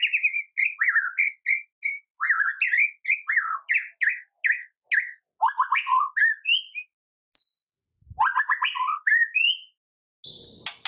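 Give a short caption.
Male white-rumped shama (murai batu) singing a long run of varied phrases: fast trills, clear whistled and sliding notes, and harsh rattling notes, with short gaps between phrases.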